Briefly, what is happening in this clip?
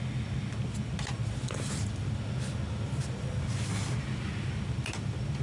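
Steady low hum with a few scattered light clicks and taps, spaced irregularly through the span.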